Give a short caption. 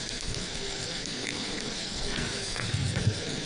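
Insects chirring without a break: a steady, high-pitched buzz with a fast even pulse.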